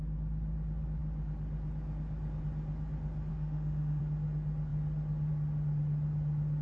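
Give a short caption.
Nissan 350Z's VQ35DE V6 idling with the climate-control fan running, a steady low hum inside the cabin. There is no clicking from the newly replaced recirculation door actuator, a sign the fix has cured the click.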